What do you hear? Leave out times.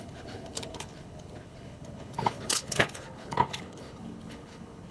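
Masking tape being pulled, torn and pressed around a small glued wooden part: faint sharp clicks and crackles, a few at a time, with light knocks of the wood and tape roll on the bench.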